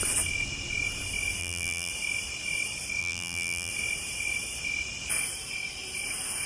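Insects chirring steadily, a high constant drone.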